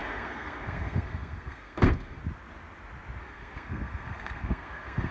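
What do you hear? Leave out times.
The Audi A1 hatchback's tailgate being shut.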